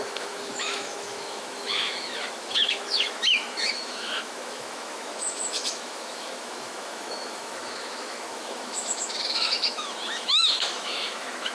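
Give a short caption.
Bird calls.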